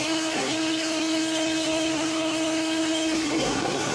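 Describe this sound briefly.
RIDGID HD1400 14-gallon NXT wet/dry shop vac running in blower mode through its hose and wands: a steady rush of air over a constant motor hum.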